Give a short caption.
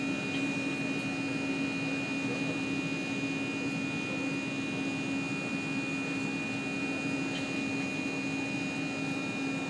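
Airbus A319 cabin noise during the climb after takeoff: the jet engines and rushing air make a steady, even noise, with a constant low hum and a thin high whine over it.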